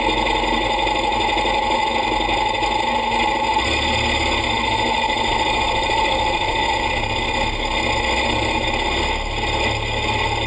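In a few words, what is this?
ATV engine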